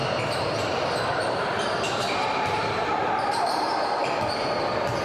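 Basketball being dribbled on a hardwood court in a large reverberant arena, with short high squeaks of sneakers and voices calling out over a steady crowd murmur.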